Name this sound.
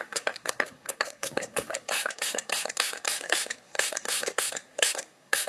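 spray bottle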